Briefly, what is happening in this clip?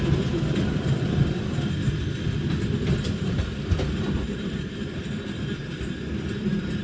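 Tram running on rails.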